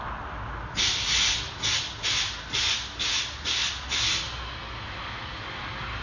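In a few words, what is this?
compressed air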